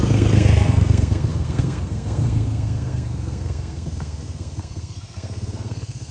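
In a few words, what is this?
vehicle engine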